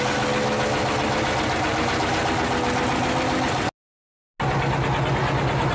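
Boat engine running steadily, its pitch drifting slightly upward at first. The sound cuts to silence for under a second about three and a half seconds in, then a steady engine note with a strong low hum resumes.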